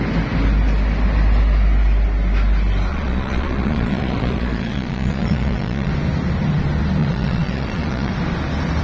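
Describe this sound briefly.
Highway traffic passing: container trucks, cars and motorcycles, with a steady road noise.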